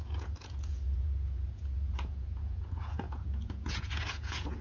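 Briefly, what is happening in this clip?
Paper page of a picture book rustling and crinkling as it is handled and turned, in scattered soft rustles and clicks over a low steady hum.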